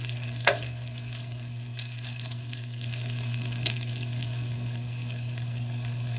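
Tomatillos and serrano chiles sizzling as they roast on the stove, nearly done, with a steady low hum underneath and a few light clicks.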